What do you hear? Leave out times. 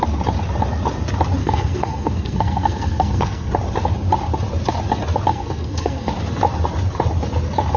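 Horse's hooves clip-clopping on the road as it pulls an open carriage, over a steady low rumble.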